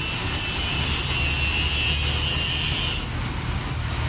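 Steady mechanical background noise, a low hum with a high hiss that drops away about three seconds in.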